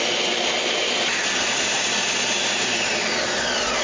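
Countertop pitcher blender running, puréeing frozen tomatoes into a thick liquid. Near the end it is switched off and the motor winds down with a falling whine.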